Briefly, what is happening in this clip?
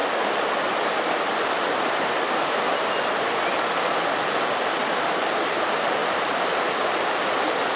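Shallow rocky creek rushing over a riffle: a steady, even rush of water.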